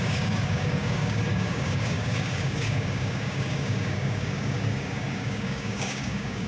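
Steady low mechanical drone of machinery and ventilation, with a couple of faint clatters about two and a half and five and a half seconds in.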